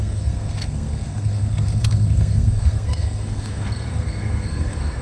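Outdoor summer ambience: a faint insect chirping in an even rhythm, about two chirps a second, over a low steady rumble.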